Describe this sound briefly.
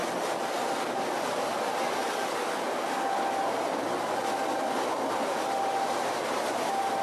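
Steady running noise of a tour ship under way, with a faint high whine that comes and goes.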